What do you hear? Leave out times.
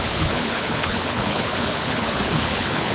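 Waterfall pouring into a pool: a steady, unbroken rush of falling water.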